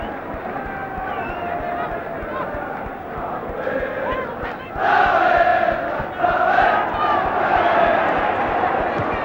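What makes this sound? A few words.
crowd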